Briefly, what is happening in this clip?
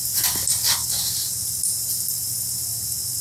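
Mustard seeds spluttering in hot oil and ghee in a pressure cooker: a steady high sizzle with irregular sharp pops as the seeds crackle. The crackling is the sign that the oil is hot enough for the tempering (tadka).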